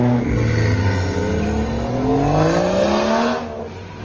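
Car engine accelerating hard. The revs drop at a gear change about half a second in, then climb steadily for about three seconds before the sound fades as the car pulls away.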